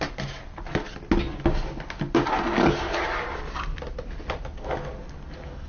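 Cardboard packaging handled on a wooden tabletop: a few soft knocks and scrapes as an inner box is slid out of its sleeve and its lid is opened, with a brief papery rustle about two and a half seconds in.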